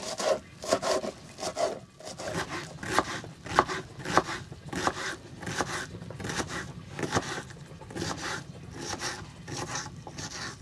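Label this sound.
chopping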